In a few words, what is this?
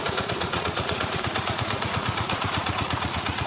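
hand tractor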